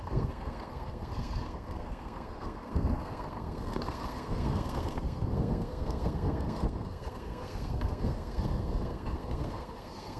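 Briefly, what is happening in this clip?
Wind buffeting the microphone of a camera riding on a mountain bike, a steady rumbling rush, with irregular knocks and rattles as the bike runs over a dirt road and rough singletrack.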